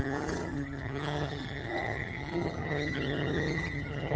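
Car engine revving up and down again and again, about once a second, while its tyres squeal steadily in a slide.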